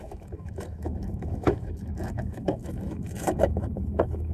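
Handling noise as a LiPo battery is strapped down inside an RC boat's plastic hull with a hook-and-loop strap: scattered clicks and scrapes, over a steady low hum.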